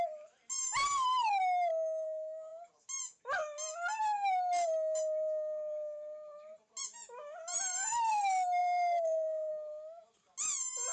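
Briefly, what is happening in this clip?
Dog howling.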